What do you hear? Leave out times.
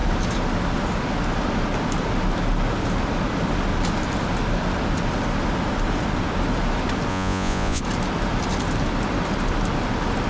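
Wood fire crackling with scattered sharp snaps over a steady low rumble.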